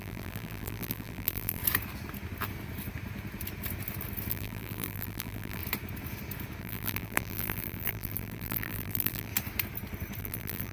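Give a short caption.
Scattered clicks and scrapes of a live mud crab being held down and its claws tied with string on a wooden deck, its shell and legs scratching on the boards, over a steady low rumble.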